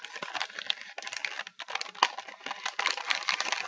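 Crinkling and crackling of a seaweed snack package being opened and handled by hand: a dense run of quick, irregular crackles with a brief pause a little under one and a half seconds in.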